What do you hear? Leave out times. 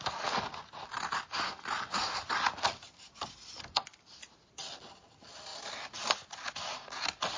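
Scissors cutting strips from a sheet of black paper: repeated snips, each with the crunch of the blades closing through the paper.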